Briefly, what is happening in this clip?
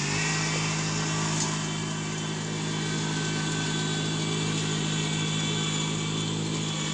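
Small engine of a riding rice transplanter running steadily as the machine plants seedlings in a flooded paddy.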